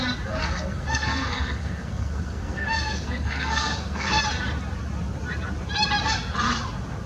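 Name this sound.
swan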